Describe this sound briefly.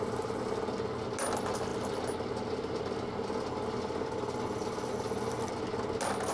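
Milling machine spindle running steadily at high speed with a Hornady case-trimming cutter head, a constant hum with a steady whine, while .308 Winchester brass cases are trimmed one after another.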